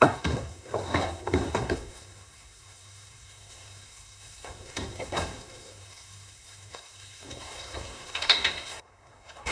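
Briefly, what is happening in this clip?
Wooden spoon scooping cooked mutton from a steel pot into a pan of frying masala and stirring it.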